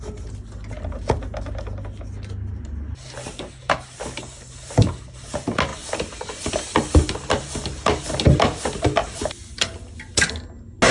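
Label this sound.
hair dryer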